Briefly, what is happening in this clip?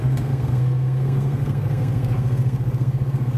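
Car engine and road noise heard from inside the cabin while driving slowly.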